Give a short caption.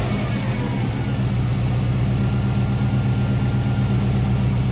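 Subaru Impreza WRX Type RA's turbocharged EJ20 flat-four engine idling steadily.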